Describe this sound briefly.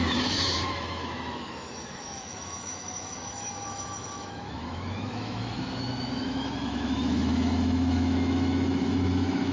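A city transit bus with a Voith automatic transmission idles at a stop.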